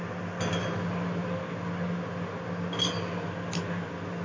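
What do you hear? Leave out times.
Paintbrush clinking against a stainless steel water cup as it is rinsed: about four sharp clinks.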